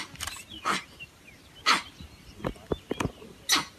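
Gray langur giving a string of short, sharp alarm barks, about seven of them at uneven intervals, at a tiger below it in the tree; faint bird chirps between.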